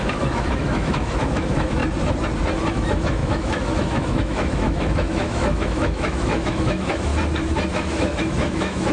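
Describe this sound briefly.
C.K. Holliday 4-4-0 steam locomotive running, heard from its cab: a steady mix of steam hiss and wheel-on-rail clatter.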